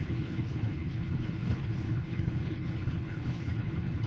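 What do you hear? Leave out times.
Steady low rumble of a Boeing 777-200ER's engines and airflow heard from inside the passenger cabin.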